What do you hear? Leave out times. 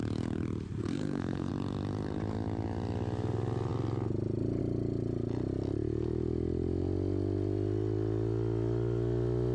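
Kawasaki KLX110R pit bike's small four-stroke single with a Big Gun EVO full exhaust, ridden under throttle: the engine note climbs and drops repeatedly as it is revved and shifted through the gears.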